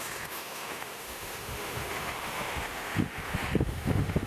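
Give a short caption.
Skis sliding downhill over packed snow: a steady hiss.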